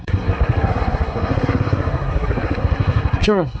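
Royal Enfield Thunderbird's single-cylinder engine running with an even, rapid thump as the motorcycle pulls away from a standstill. A short click comes just before the engine sound rises.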